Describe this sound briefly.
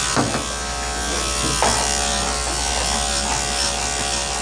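Electric dog-grooming clipper running steadily as it is pushed through a dog's coat.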